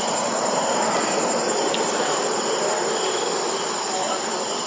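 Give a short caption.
Insects droning steadily in a high, continuous tone.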